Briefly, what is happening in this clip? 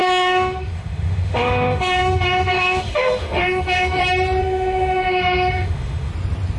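A bugle sounding a ceremonial salute call.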